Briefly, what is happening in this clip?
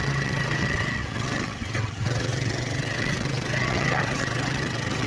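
Motorcycle engine running steadily under the load of three riders, a constant low hum with a thin whine above it.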